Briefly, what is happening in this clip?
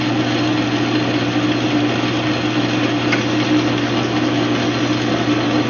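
South Bend 13-inch lathe running steadily while a twist drill in the tailstock chuck is fed into the metal part turning in the four-jaw chuck, drilling it out.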